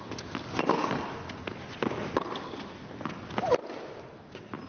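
Tennis rally on a hard court: racquet strikes on the ball every second or so, with a few shoe squeaks as the players move.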